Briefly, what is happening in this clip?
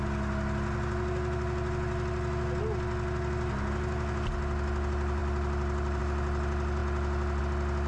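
Tractor engine running steadily at a constant speed.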